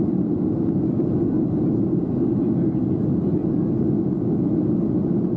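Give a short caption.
Steady cabin noise of a Boeing 737-700 in flight, heard from a window seat by the wing: a constant low rumble of its CFM56 jet engines and the airflow over the fuselage as the airliner descends toward landing.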